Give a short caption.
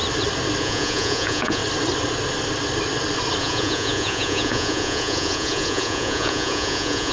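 Scissors snipping mushrooms off a log: a handful of sharp, brief clicks spread irregularly.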